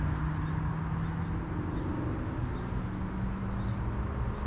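A bird's short, sweeping high chirp about a second in, and a fainter one near the end, over a steady low hum.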